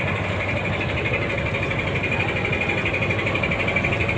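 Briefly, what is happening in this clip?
A fishing boat's engine running steadily, with a rapid, even pulsing beat.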